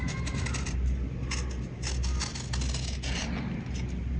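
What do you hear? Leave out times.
Serrated blade scraping a dried, crumbly brown crust in short, irregular, dry rasping strokes, with flakes breaking off, over a low steady hum.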